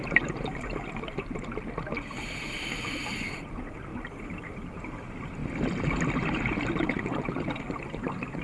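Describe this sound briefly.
Scuba divers' regulator exhaust bubbles, heard through an underwater camera housing.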